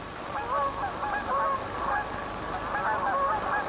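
A flock of Canada geese honking, many short calls overlapping one another.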